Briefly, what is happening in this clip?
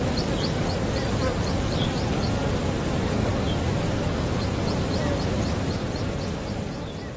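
Outdoor riverside ambience.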